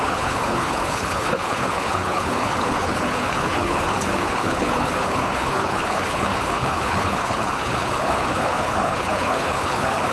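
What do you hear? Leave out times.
Heavy rain falling steadily onto a concrete patio and nearby roofing, a constant hiss.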